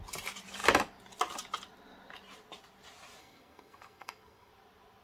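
Clear plastic packaging clattering and clicking as a model railway coach is taken out of its box and insert and handled: a burst of sharp clicks and rattles in the first second or two, then fainter scattered taps dying away after about four seconds.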